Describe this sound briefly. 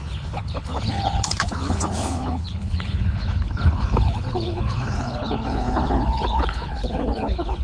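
A flock of brown laying hens clucking continually while they feed, with sharp taps of beaks pecking grain off concrete, over a low steady rumble.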